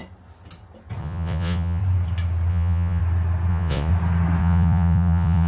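A click, then about a second in a motor starts up and runs with a steady low hum.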